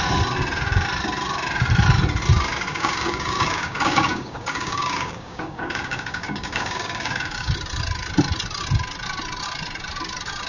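Trailer winch pulling a car by its cable: a steady mechanical whirring with rapid, fine clicking, dipping briefly about halfway through.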